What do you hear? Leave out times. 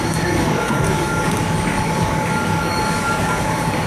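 Steady hum and hiss of workshop machinery with several constant whining tones, and a few faint clicks as plastic tablet casing parts are pressed together by hand.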